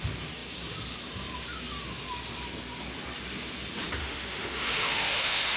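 Steady hiss from a large pot boiling on a gas burner, then, about four and a half seconds in, a much louder, bright sizzling of thick-cut pork pieces frying in a pan on a gas stove takes over abruptly.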